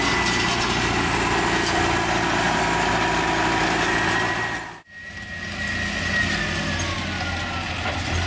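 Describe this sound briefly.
McCormick tractor's diesel engine running steadily under load while carrying a round bale on its front loader, with a higher whine over it that rises and falls in pitch.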